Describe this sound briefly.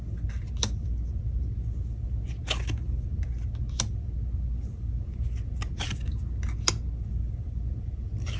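Foil trading cards handled and flipped through one at a time.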